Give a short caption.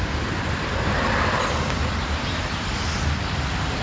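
Traffic on wet roads.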